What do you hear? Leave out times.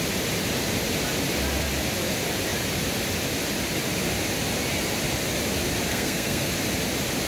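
Steady rush of water in a rocky forest stream: an even hiss that neither rises nor falls.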